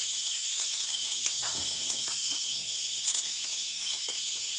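Thin bamboo strips rustling and clicking as they are worked by hand into a woven basket's rim, with a few sharper clicks, over a steady high-pitched insect chorus.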